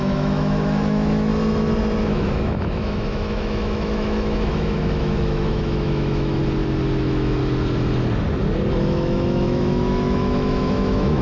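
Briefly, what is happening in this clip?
Aprilia Tuono V4 Factory's V4 engine running hard on track, its pitch gliding up and down and jumping sharply several times as it shifts gear and slows for corners.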